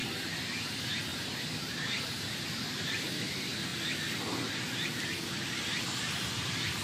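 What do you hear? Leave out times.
Steady outdoor background noise with many short, high chirps scattered through it.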